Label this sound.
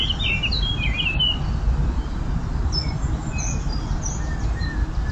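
songbird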